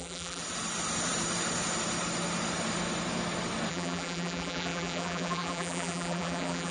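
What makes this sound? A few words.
electric train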